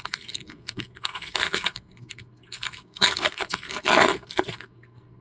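Wrapper of a baseball card pack being torn open and crinkled by hand, with the cards slid out, in a run of rustling bursts that are loudest from about three to four seconds in and stop about a second before the end.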